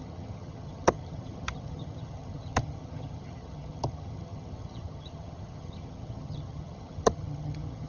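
Five short, sharp taps of a stylus tip on a tablet's glass screen, spaced irregularly and the first the loudest, over a low steady hum.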